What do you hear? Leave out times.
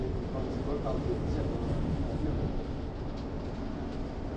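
Steady low rumble of a bus driving at speed, heard from inside the cabin: engine, tyre and road noise.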